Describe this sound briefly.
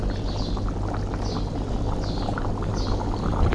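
Chicken and potato curry boiling in an open pan: a steady bubbling with many small pops.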